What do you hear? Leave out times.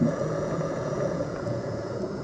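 Scuba diver breathing through a regulator underwater.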